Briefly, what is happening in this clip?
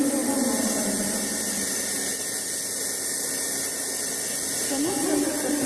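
Machine milking under way: the milking machine gives a steady hiss while its cluster draws milk from a cow's udder. Indistinct voices talk underneath throughout.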